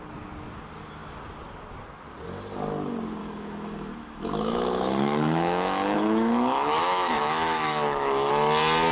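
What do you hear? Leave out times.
Modified performance cars accelerating hard away from a junction one after another, engines revving up and shifting through the gears with loud exhausts.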